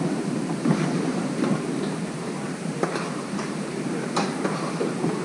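Rabbit fried rice sizzling in a frying pan on the stove while rice is tipped in from a bowl, with a few light knocks of the bowl and spoon against the pan.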